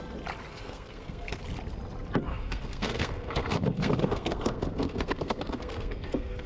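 Wind buffeting an action-camera microphone on a kayak on choppy water. From about two and a half seconds in come close rustles and clicks as hands handle fishing line while rigging a live bait.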